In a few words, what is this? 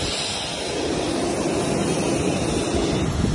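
wind and aircraft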